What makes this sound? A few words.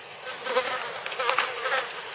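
flying insect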